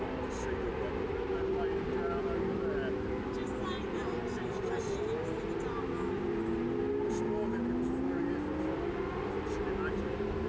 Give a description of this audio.
Gold Cup 2020 ... 600 evens qualifying ... dpas bag MixPre3 ... Memorial out ... red-flagged ...